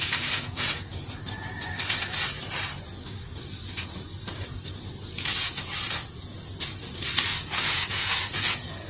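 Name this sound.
sand pouring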